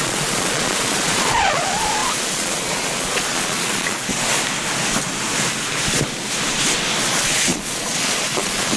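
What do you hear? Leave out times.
A terry-cloth towel rubbing and squeezing wet hair close to the microphone: a soft rustling that swells and fades again and again.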